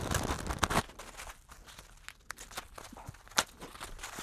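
Plastic wrapping crinkling and rustling as a coiled leather shoulder strap is unwrapped by hand, busiest in the first second. Then scattered small clicks, with one sharper click about three and a half seconds in.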